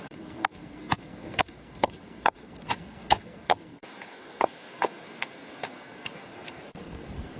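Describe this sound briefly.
Wooden pestle pounding chillies and garlic into a paste in a clay mortar.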